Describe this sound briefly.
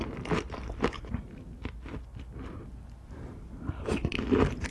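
Close-miked chewing of raw crayfish (spiny lobster) sashimi.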